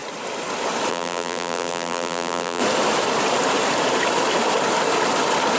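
Creek water running steadily, fading in over the first second and then holding level.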